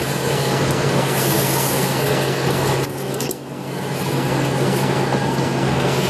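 Steady machine hum with an even rushing noise from the running kitchen appliances around a pot of simmering broth on an induction cooktop, dipping briefly about three seconds in.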